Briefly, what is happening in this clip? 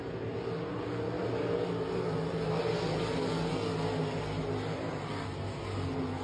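IMCA RaceSaver sprint cars' 305 cubic-inch V8 engines racing around a dirt oval at full throttle.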